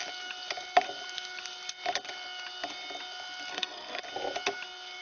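Quick irregular clicks and snaps of plastic parts being handled and pried apart as the snap-on bezel of an FPV video monitor is worked loose, with faint steady tones behind.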